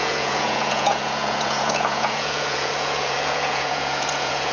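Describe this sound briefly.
John Deere 6430 tractor's diesel engine running at low speed.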